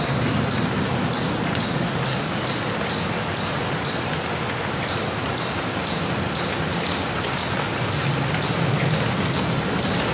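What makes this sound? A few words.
animal call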